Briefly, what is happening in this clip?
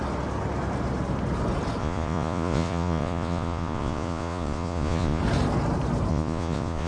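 Steady road and engine noise inside a moving car, picked up by a dashcam.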